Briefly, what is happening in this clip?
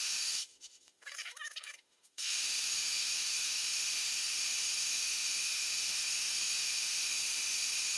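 Compressed air blowing metal chips off a mill vise and aluminium plate.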